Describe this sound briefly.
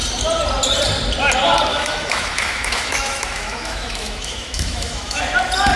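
Indoor basketball game.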